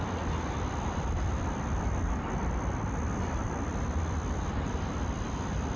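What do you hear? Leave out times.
Steady background noise: a low rumble with a faint, continuous high-pitched tone that drops out briefly a few times.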